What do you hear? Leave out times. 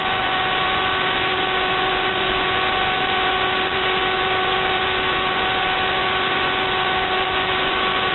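Steady whine with several overtones over a constant hiss, unchanging in pitch or level, as picked up by the small camera riding on a radio-controlled flying model.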